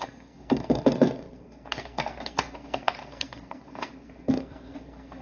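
Irregular clicks and knocks of kitchen handling at a pan as a packet of tomato sauce is emptied in, with a louder cluster about a second in.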